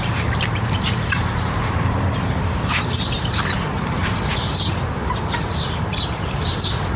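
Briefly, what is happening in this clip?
A flock of domestic guineafowl calling.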